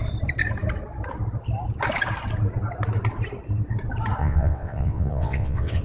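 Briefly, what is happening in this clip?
Badminton rally: a string of sharp smacks of rackets striking the shuttlecock, with short squeaks of court shoes, over a steady low hum.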